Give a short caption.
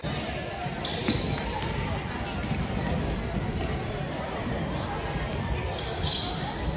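Indoor basketball game: a ball bouncing repeatedly on the court and short high sneaker squeaks, over a constant murmur of players' and spectators' voices.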